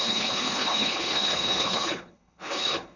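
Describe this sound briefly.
Power drill spinning a 5 mm-lead ball screw at about 3000 rpm, driving a heavy 80 kg CNC gantry along its Y axis: a steady whir with a high whine.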